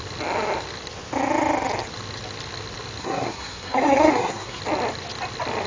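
A five-week-old Maltese puppy growling in about six short bursts, each under a second long, with pauses between them.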